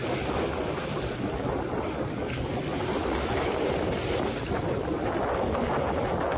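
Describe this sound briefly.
Surf washing onto the beach, with wind rushing over the microphone.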